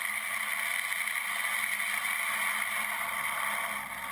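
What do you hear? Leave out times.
Traxxas Summit RC truck's stock Titan 775 brushed electric motor and drivetrain whining steadily as the truck drives through muddy water, with water splashing off the tyres, heard from a camera mounted on the truck.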